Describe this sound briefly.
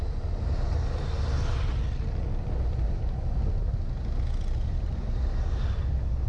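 Wind rumbling steadily across the microphone of a camera on a moving motorcycle.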